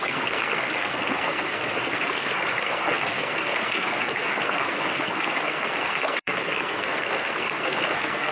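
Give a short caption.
River water rushing steadily.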